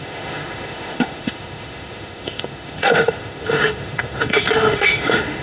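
A metal spatula clanking and scraping against a large metal wok, a single clink and then a quick run of sharp metallic strikes with brief ringing about halfway through.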